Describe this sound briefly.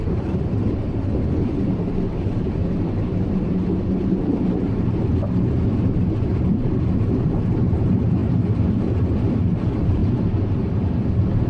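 Atterseebahn metre-gauge train running with a steady rumble and hum.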